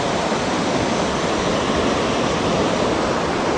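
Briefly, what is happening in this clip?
River rapids rushing over rocks.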